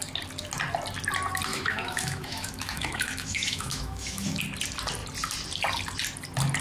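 Hands mixing and turning chicken pieces in a bowl of liquid marinade: irregular wet sloshing and squelching splashes, fairly quiet.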